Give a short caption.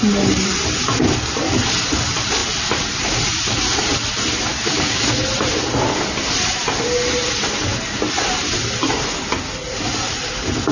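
Onions, green chillies and coriander leaves frying in oil in a metal wok while a wooden spatula stirs them. There is a steady sizzle, with scattered clicks and scrapes of the spatula against the pan.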